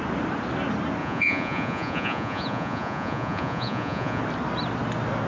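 Outdoor field ambience: a steady noise bed, with small high chirps about once a second and one short, loud, shrill whistle-like tone about a second in.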